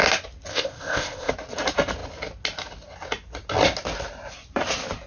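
Scissors cutting through a sheet of wallpaper, a run of irregular snips and paper rustles with one sharper snip about three and a half seconds in.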